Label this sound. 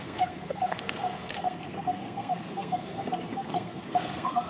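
monkey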